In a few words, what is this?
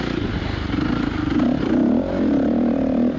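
dirt bike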